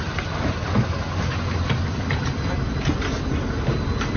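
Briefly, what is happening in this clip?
Bus engine running with a steady low rumble, with scattered clicks and knocks on top.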